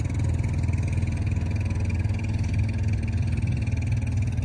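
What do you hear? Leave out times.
A small boat engine running steadily at a low pitch.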